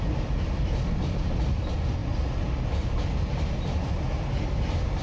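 Goods wagons of a freight train rolling over a steel girder bridge: a loud, steady low rumble with irregular clacks of wheels passing over the rail joints.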